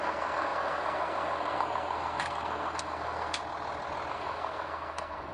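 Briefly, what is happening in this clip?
Cummins ISC 8.3-litre diesel engine of a Blue Bird All American bus idling steadily.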